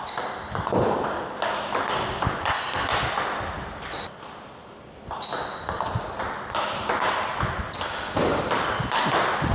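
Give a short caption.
Table tennis rallies: the ball clicking off bats and table in quick strokes with short high pings, in several runs separated by short pauses.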